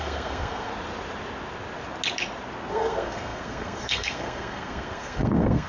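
A handheld box clicker clicking three times, each a sharp two-part click-clack, marking the puppy's behaviour on the floor target. About a second before the end there is a brief low rumble, about half a second long.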